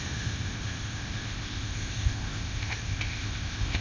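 A motor boat's engine running steadily under way, a low hum under the rush of water and wake along the hull, with a faint click or two near the end.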